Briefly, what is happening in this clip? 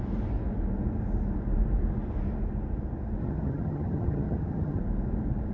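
Steady low road and tyre rumble heard inside the cabin of a moving BMW i4 M50 electric car, with no engine sound and a faint steady hum underneath.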